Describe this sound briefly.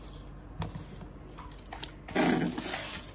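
Small plastic toy pieces and packaging handled on a wooden tabletop: scattered light clicks and taps, with a few brief rubbing or crumbling sounds.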